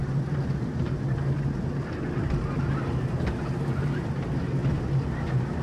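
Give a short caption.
Kiddie ride train running steadily along its narrow-gauge track, its drive giving off a constant low drone over a rumble from the running gear.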